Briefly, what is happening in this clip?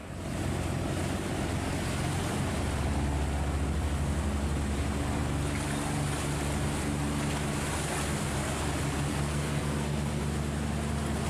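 Boat diesel engine running steadily at low revs, with water churning.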